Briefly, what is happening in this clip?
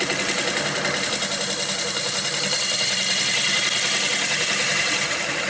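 Bowl gouge cutting the outside of a spinning river birch bowl on a wood lathe: a steady rushing hiss of shavings being peeled off, over a low steady hum from the lathe.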